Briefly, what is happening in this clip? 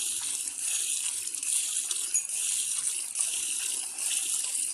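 Gir cow being milked by hand into a steel pot: a rhythmic run of squirts of milk hissing into the milk already in the pot, one squirt for each squeeze of the teat.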